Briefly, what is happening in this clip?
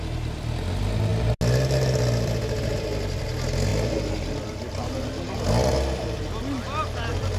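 Alpine Renault A110's rear-mounted four-cylinder engine running as the car drives slowly around a car park.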